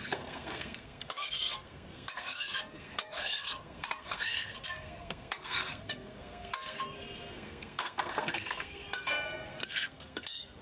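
Spatula scraping and knocking against a metal wok and a steel bowl as cooked greens are tipped out and spread, with repeated clinks of metal on metal.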